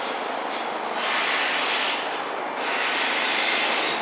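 Busy railway station ambience: a steady background rumble, with a hiss that swells and fades every second or two.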